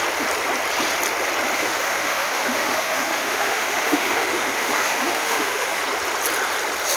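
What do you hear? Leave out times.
Shallow seasonal river running again after rains, its water rushing and babbling steadily over rocks.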